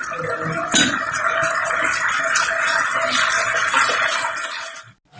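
Turmeric water and oil simmering in a pan with cumin seeds and bay leaves: faint, quick bubbling ticks over a soft steady hiss, with one sharper click about half a second in. The sound cuts off abruptly shortly before the end.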